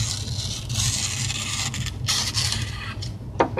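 A sheet of paper wiped along a steel knife blade to clean it: a long rustling scrape, then a second, shorter one near the end, over a steady low hum.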